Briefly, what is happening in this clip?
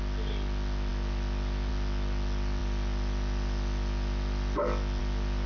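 Steady electrical mains hum on the recording.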